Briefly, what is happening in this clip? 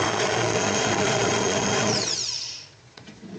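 Immersion stick blender running steadily in a bowl of soap batter, blending the oils into a thick, creamy emulsion.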